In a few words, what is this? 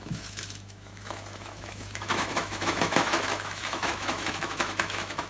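paper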